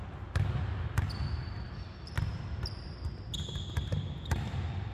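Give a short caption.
Basketball dribbled on a hardwood gym floor.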